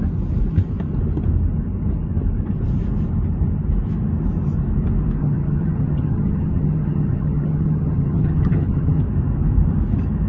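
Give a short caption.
Car interior noise while driving: a steady low rumble of engine and tyres on the road heard from inside the cabin, with occasional short clicks and knocks.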